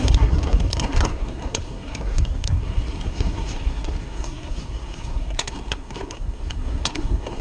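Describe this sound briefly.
Trek Fuel EX full-suspension mountain bike ridden along a dirt singletrack, heard from a camera on the rider. Its tyres make a steady low rumble on the dirt, with many short rattles and clicks from the bike.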